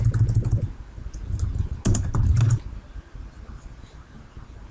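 Keys of a computer keyboard being typed in two short runs of quick keystrokes, the second ending a couple of seconds before the end, as a command is entered.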